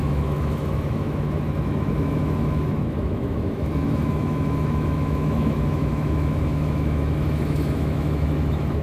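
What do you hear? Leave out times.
Tractor-trailer's diesel engine running and tyre noise heard from inside the cab while driving, a steady drone.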